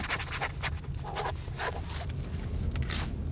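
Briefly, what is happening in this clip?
Pencil scratching across paper in a run of quick, irregular strokes, over the steady low rumble of a car's cabin on the road.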